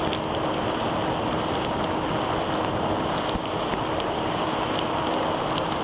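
Loud, steady wind rush over a Bixler 1.1 FPV plane's onboard camera in flight through a storm, with a steady hum from its electric motor and propeller. Scattered ticks run through it, like rain hitting the airframe.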